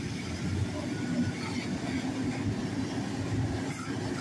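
Large boat-stacking forklift running as it moves, a steady low mechanical rumble with a faint hum.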